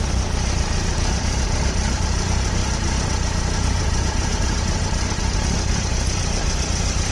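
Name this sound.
motorcycle exhaust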